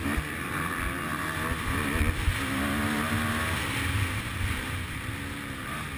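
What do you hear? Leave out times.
Motocross bike engine racing on a dirt track, heard from on board: its pitch climbs and drops back again and again as the rider opens the throttle and shifts.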